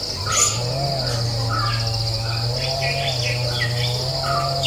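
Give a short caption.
Tropical forest dawn chorus.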